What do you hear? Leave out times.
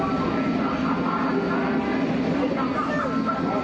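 Boat engine running steadily under way: a continuous low drone with a rushing noise over it, and voices faintly in the background.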